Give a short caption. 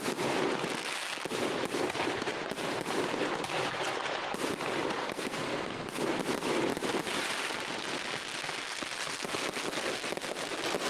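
Aerial fireworks show: a dense, continuous barrage of bangs and crackling.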